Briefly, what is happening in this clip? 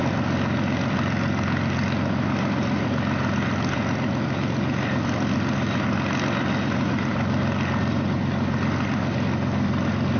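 Bf 109 E-3's Daimler-Benz DB 601 inverted V12 engine running steadily on a ground run.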